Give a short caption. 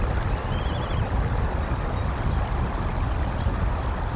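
Bald eaglet chirping during a feeding.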